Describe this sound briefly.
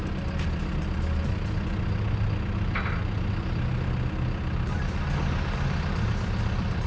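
Caterpillar backhoe loader's diesel engine running steadily as the machine moves.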